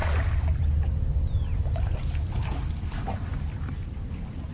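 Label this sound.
fish splash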